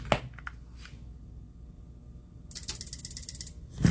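Studio gear being powered up from a remote-controlled power socket. A few sharp clicks come near the start, the loudest about a third of a second in. Near the end comes about a second of fast mechanical ticking as the equipment switches on.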